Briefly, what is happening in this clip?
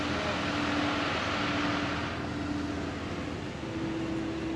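Wind on the microphone and water noise aboard the small Balboa Island car ferry.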